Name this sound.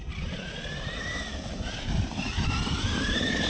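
RC truck motor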